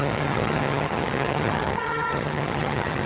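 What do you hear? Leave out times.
Road traffic heard from a moving kick scooter: a steady rush of wind and road noise.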